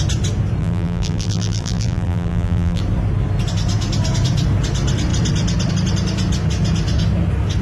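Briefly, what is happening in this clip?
Eurasian tree sparrow singing in a fast, continuous chatter of high chirps, in long bouts broken by short pauses, over a low steady hum.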